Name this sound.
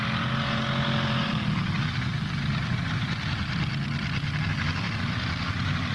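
car engines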